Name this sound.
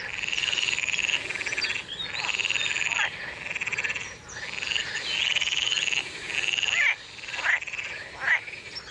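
frog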